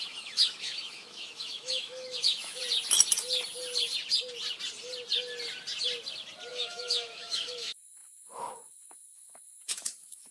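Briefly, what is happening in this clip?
A small motor.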